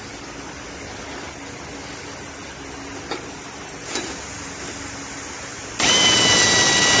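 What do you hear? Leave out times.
Pneumatic drilling unit: a low steady hiss of compressed air with two light clicks.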